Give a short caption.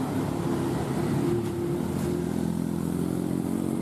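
Heavy diesel trucks labouring up a steep climb. First a loaded Scania container truck pulls away uphill, its engine note stepping up and down.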